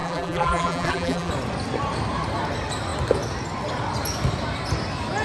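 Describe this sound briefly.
A basketball being dribbled and bouncing on a hardwood-style court, with sneaker footsteps and the shouts and chatter of players and spectators echoing through a large hall.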